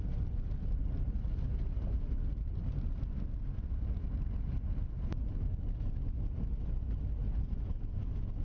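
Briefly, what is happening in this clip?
Truck driving, heard from inside the cab: a loud, steady low rumble of road and engine noise.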